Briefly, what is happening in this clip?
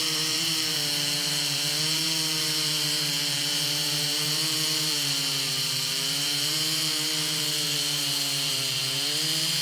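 Several chainsaws running flat out at once, ripping logs lengthwise in a post-rip race. The engines' pitch rises and sags as they bog in the cut and recover, with a few deeper dips along the way.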